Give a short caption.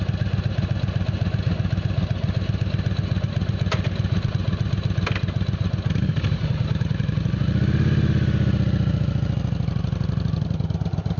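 Yamaha V-twin motorcycle engine idling steadily.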